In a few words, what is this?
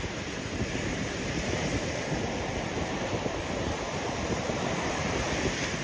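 surf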